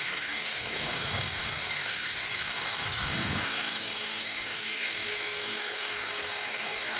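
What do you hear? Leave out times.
Cordless drill running a paddle mixer, stirring black epoxy resin in a plastic bucket with a steady motor whir.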